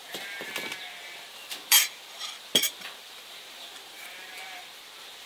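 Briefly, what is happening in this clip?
Livestock bleating.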